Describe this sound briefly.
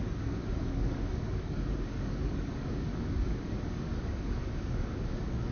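Car interior noise while driving on a wet road: a steady low rumble of engine and tyres.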